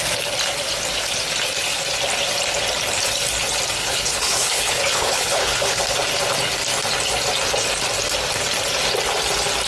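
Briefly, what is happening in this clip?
Halved potatoes sizzling steadily as they fry in a non-stick frying pan. A few light clicks come as silicone-tipped tongs turn the pieces.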